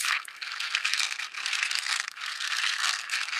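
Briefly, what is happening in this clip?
Water sloshing and splashing as hands rinse a heap of pearls in an open freshwater mussel shell held in shallow water.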